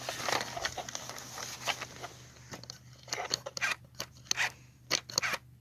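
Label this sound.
RC car motor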